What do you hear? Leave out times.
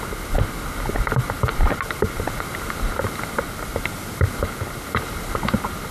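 Irregular ticks, knocks and rustles from walking a wet forest trail with a handheld camera: footfalls on wet ground, brushing through leaves and twigs, and knocks against the camera, over a faint steady hiss.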